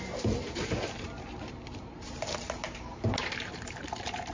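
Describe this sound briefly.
Clatter of drink preparation at a milk tea counter: a spoon, a plastic cup and a plastic blender jar being handled, with sharp clicks and knocks.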